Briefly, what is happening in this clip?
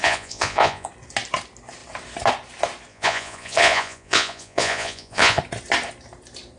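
Hands mixing raw chicken pieces with spices in a ceramic bowl: irregular wet squelches and sharp clicks, some in quick clusters, with short pauses between.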